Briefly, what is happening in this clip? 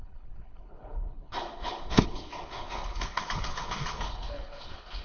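Airsoft guns firing in the arena.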